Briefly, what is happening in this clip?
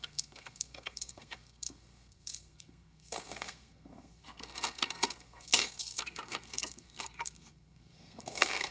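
Lincoln pennies clicking and clinking against each other and a wooden tabletop in many short, irregular clusters as they are handled and gathered up.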